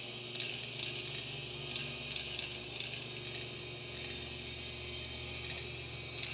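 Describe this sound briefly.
Small magnetizable steel balls clicking and clinking in a tiny 3D-printed marble machine, rolling down its plastic spiral tree ramp and through its gears.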